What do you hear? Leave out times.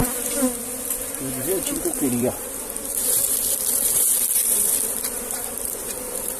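Honey bees buzzing in a steady hum around an opened log hive during a honey harvest. A few brief hissing noises come and go.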